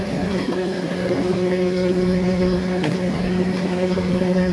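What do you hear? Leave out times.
Steady motor hum with a constant low tone.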